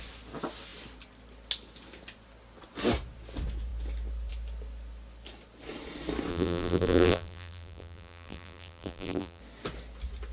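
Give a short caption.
Cardboard shipping case being opened and emptied by hand: packing tape tearing, cardboard flaps rustling and scraping, with scattered knocks as the boxes inside are handled and set down.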